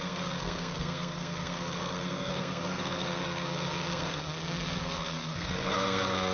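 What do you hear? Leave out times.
Electric motors and propellers of a quadcopter humming steadily, heard from a camera mounted on the craft.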